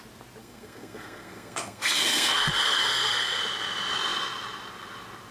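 A sudden hiss about one and a half seconds in, with a thin high tone running through it, fading away over about three seconds; a faint click comes before it.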